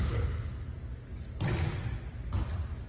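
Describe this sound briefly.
Sharp smacks of a volleyball being struck, ringing on in a large echoing hall.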